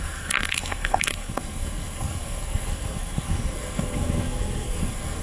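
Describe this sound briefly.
River water heard underwater through a GoPro's sealed waterproof housing: a dull, muffled low wash.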